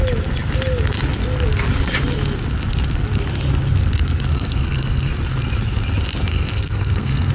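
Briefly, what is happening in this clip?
Welcome mat burning on a charred tree stump: fire crackling, with scattered sharp pops and snaps over a steady low rumble.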